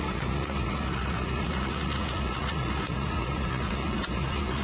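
Toilet running: a steady rush of water as the tank refills after a flush.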